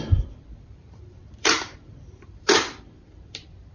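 Nikon D3 shutter firing twice, about a second apart, each a sharp clack. A faint click follows near the end.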